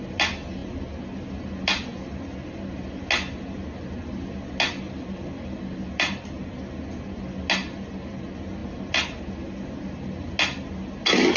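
Mechanical pendulum metronome ticking slowly, one sharp tick about every second and a half. About eleven seconds in, a thump and a quick run of knocks as a cat springs up at it.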